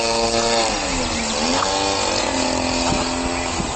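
A giant-scale RC airplane's converted 25cc Cub Cadet (Stihl) trimmer engine running in flight, heard from a distance. About a second in its pitch drops and it gets quieter; the pitch then climbs back and holds steady.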